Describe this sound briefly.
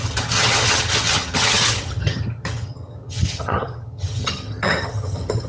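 Ceramic cups, saucers and plates clinking and knocking as they are unpacked and set down one by one on a stone countertop, with longer stretches of rustling wrapping in between.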